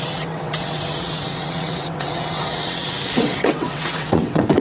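Aerosol spray can spraying paint onto a plastic fender scoop in three hissing bursts with short breaks between them. In the last second or so, a run of sharp clicks and knocks.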